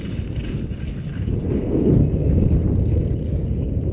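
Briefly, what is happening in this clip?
Low rumbling noise of skis running over snow while snowkiting, mixed with wind buffeting the head-mounted camera's microphone.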